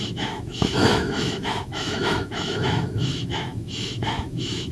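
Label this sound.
dog breathing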